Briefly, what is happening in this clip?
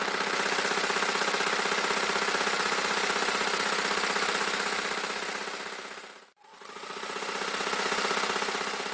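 Frister Rossmann Cub 4 electric sewing machine running at speed, its needle stitching rows of decorative and zigzag test stitches through fabric.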